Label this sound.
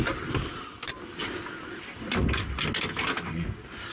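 handling noise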